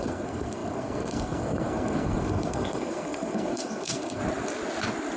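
Scissors slitting the packing tape along a cardboard parcel: a steady scraping of blade on tape and cardboard with scattered sharp clicks. Near the end the box flaps come open over crumpled paper packing.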